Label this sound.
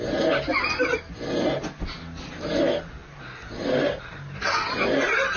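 snoring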